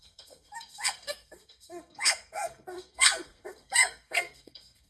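Young standard poodle puppy yipping: a run of short, high calls that rise and fall in pitch, about two to three a second, starting about a second in. It is a puppy just finding its voice.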